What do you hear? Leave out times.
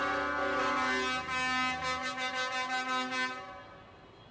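Vehicle horns blaring in long held blasts, several horns at once, over the rumble of a diesel engine.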